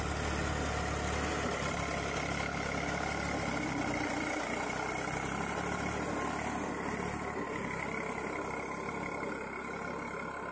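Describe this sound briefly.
Eicher 380 40 HP tractor's diesel engine running under load as it pulls a rotavator through wet paddy-field mud.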